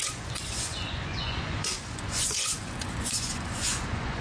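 Daisy Red Ryder spring-powered BB gun being fired and lever-cocked in quick succession: one sharp shot crack a little under two seconds in, with short noisy clacks of the cocking lever just before and after it and a few lighter ticks between.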